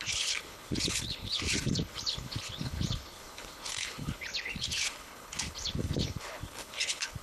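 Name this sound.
scraping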